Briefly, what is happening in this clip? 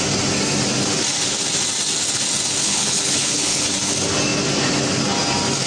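Robotic arc welder welding a forklift mast.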